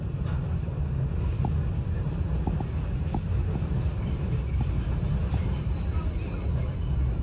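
Steady loud rumble of an R68 subway car running on elevated track, heard from inside the car, as another train passes close alongside. A few short, high squeaks come in the first half.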